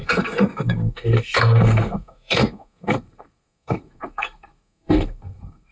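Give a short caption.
Fuel pump top hat being worked down into the fuel tank opening by hand: a string of irregular clicks, knocks and scrapes as it is pushed and turned into its seated position.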